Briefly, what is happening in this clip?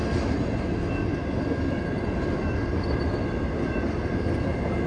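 An intermodal freight train's flatcars, loaded with semi-trailers, rolling past at close range: a steady, continuous rumble and clatter of wheels on rail, with a faint steady high ring above it.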